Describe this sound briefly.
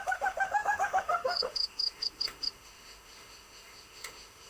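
Common palm civet calling in a fast, pulsing series.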